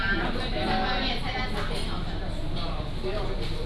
南寮村, Lüdao Township - In the restaurant
In the restaurant